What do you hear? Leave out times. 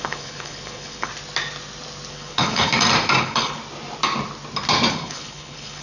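Sliced mushrooms frying in hot oil with onion and garlic in a nonstick pan, sizzling while a wooden spatula stirs and scrapes, with scattered light taps.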